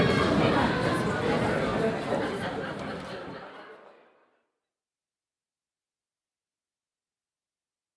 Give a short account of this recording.
At the arrival zone of the fair. The sound of people talking, suitcases on rollers, announcements and the fair radio in the morning time. soundmap d - social ambiences and topographic field recordings